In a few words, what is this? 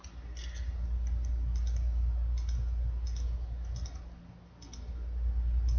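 mouse click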